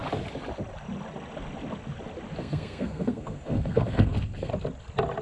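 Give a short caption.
Kayak being paddled, with paddle splashes, knocks on the hull and wind on the microphone.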